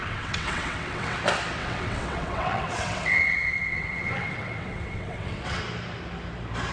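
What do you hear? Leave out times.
Ice hockey play in a rink.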